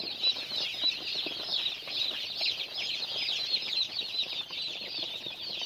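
A flock of newly arrived broiler chicks peeping without pause, many short, high chirps overlapping, each falling in pitch.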